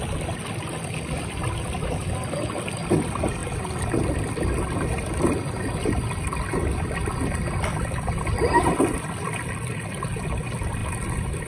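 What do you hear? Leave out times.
A 1:10 scale RC crawler with a brushless motor and drivetrain running as it crawls over creek rocks, with a few sharp knocks on rock.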